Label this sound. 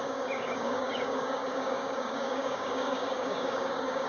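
honeybees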